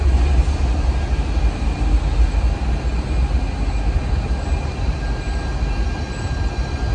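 DSB Litra SA S-train electric multiple unit moving through the station, a steady low rumble, with a faint high whine coming in about four and a half seconds in.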